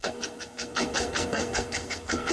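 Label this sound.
paint brush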